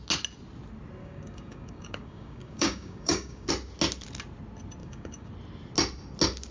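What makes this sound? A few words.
hammer and chisel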